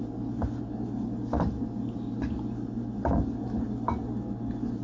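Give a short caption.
A metal fork mixing mashed boiled banana and flour into a dough in a bowl.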